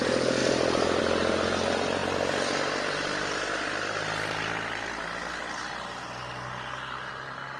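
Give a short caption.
Volvo FH12 500 truck's straight-six diesel pulling away and driving close past.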